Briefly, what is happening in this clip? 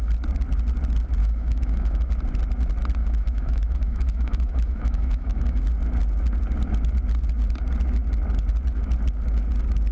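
Steady wind buffeting on a moving bike-mounted camera's microphone, a heavy low rumble, mixed with tyres rolling over a gravel path.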